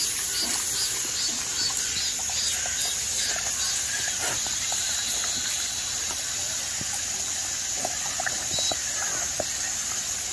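Dogs chewing and lip-smacking on cherry tomato pieces: faint, scattered clicks.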